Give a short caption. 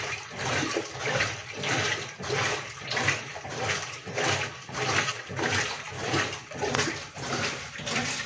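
Brastemp top-load washing machine agitating.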